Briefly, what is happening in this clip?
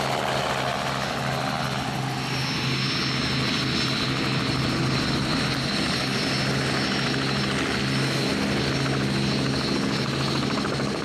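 A small two-bladed Robinson piston helicopter hovering and manoeuvring low and close, its rotor and engine running steadily with a high whine over them. The sound swells and shifts as the helicopter moves back and forth.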